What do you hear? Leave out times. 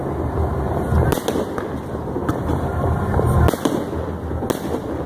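Fireworks display: aerial shells bursting in about a dozen sharp bangs at irregular intervals, sometimes two in quick succession.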